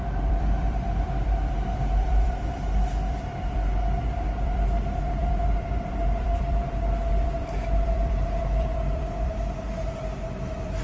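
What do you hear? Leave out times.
A steady low rumble with a humming tone that sinks slightly in pitch over the whole stretch. Faint clicks and rustles come from a wooden knife sheath being slid off and bubble wrap being handled.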